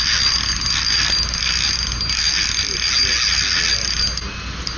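Spinning reel being cranked, its gears and pawl whirring, as a hooked fish on a bent rod is reeled in. The cranking eases off about four seconds in.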